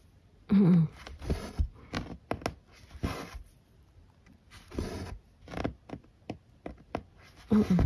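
Cotton embroidery floss being drawn through Aida cloth and a needle pushed through the weave: a series of short rasping pulls and small clicks. A brief voiced sound, a hum or half-laugh, comes about half a second in.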